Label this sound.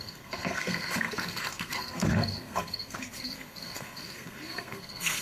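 cricket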